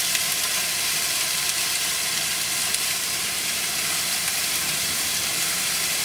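Chicken strips frying in sesame oil in a hot non-stick skillet: a steady sizzle.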